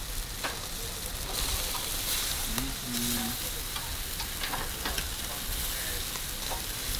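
Jerk chicken sizzling on a charcoal grill's wire grate, a steady hiss of fat and marinade hitting the coals, with scattered clicks of metal tongs against the grate as the pieces are turned.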